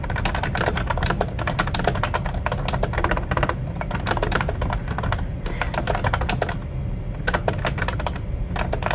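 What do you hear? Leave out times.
Fast typing on a computer keyboard with round, typewriter-style keycaps: dense runs of key clicks broken by short pauses.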